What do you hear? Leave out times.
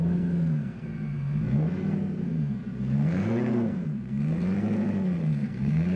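Koenigsegg CCXR Trevita's twin-supercharged V8 revved over and over in short blips.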